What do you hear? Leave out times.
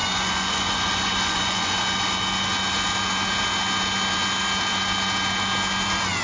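Power drill with a cobalt bit boring into a steel pin that holds a Shimano 10-speed cassette's cogs together.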